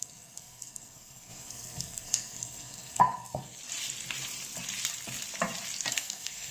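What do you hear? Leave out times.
Whole spices tipped into a frying pan with a little oil, a few sharp taps as they go in.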